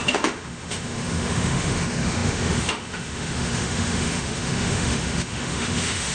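Vegetables and sauce sizzling and bubbling in a steel wok over a gas flame, with a few clacks of a metal ladle and spatula against the wok as they are stirred.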